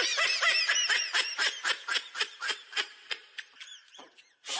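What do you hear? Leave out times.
Women laughing hard in rapid, high-pitched bursts.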